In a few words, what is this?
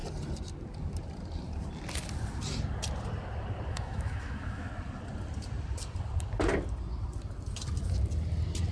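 vehicle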